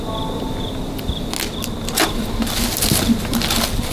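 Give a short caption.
Crickets chirping in a steady high trill, with scattered sharp snaps and crackles of footsteps shifting on dry brush and rubble.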